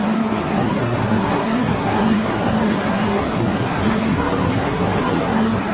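ERF E10-325 lorry's diesel engine idling steadily, with a regular throb about twice a second.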